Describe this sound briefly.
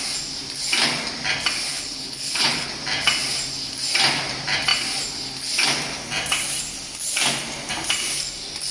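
Automatic paper lunch box forming machine running.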